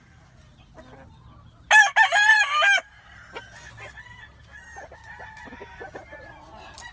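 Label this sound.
rooster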